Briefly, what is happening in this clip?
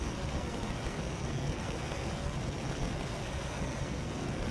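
Steady roar of wind and jet engines through the open troop door of a C-17 Globemaster in flight, with a thin high whine held throughout.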